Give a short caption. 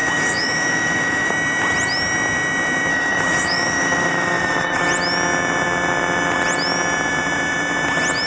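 Electrical whine and tones on a Cessna 172's intercom audio feed.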